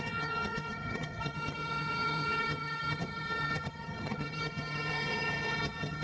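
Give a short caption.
A horn blowing one long, steady note over the crackle and bangs of an aerial fireworks display.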